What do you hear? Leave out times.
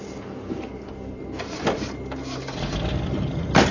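An old car's door clicking.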